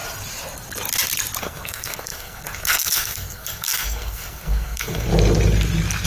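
Close-up eating sounds: sharp, crunchy clicks of biting and chewing, with the crackle of food being torn apart by hand. A low rumble joins in the second half.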